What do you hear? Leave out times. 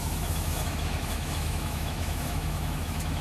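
Farm diesel engine running steadily at a constant speed, a low, unchanging drone with no revving.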